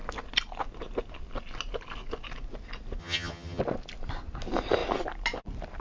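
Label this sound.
chewing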